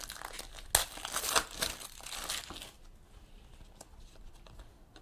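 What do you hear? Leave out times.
Foil trading-card pack wrappers of Panini Select basketball packs crinkling and tearing open, in two spells.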